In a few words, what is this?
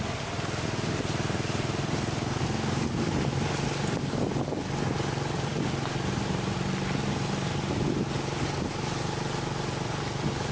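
vehicle engine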